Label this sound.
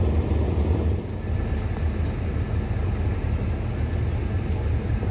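locomotive engine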